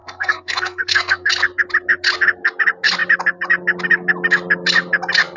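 Chukar partridge calling a fast, unbroken run of harsh chuk notes, about five a second. A faint steady low hum lies underneath.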